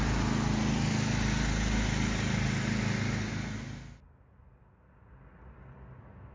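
Portable generator engine running steadily at close range, an even, loud drone. A little over three and a half seconds in, the sound cuts off abruptly to a much fainter, muffled distant hum.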